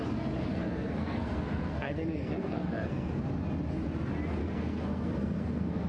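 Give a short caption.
A steady low hum runs under indistinct voices of people nearby, with no clear words.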